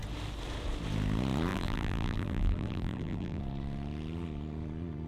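Off-road race buggy's engine passing at speed. Its pitch climbs to a peak about one and a half seconds in, then drops, and the sound falls away as the car drives off.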